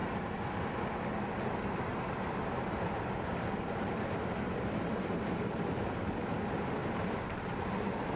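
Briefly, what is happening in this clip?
Steady engine and tyre road noise of a car cruising along a highway, heard from inside the cabin.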